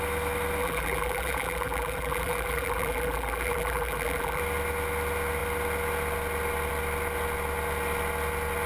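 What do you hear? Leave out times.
Ultralight aircraft's engine and propeller running steadily in level flight.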